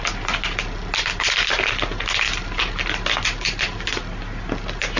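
Shiny metallic foil pouch crinkling sharply as it is torn open at its tear notch, with a dense stretch of crackles from about a second in and a few more near the end.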